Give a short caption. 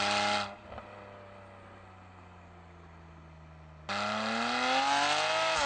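Turbocharged straight-six engine of a BMW E93 335i running through a catless downpipe and valved aftermarket exhaust, with the valves open. It revs hard.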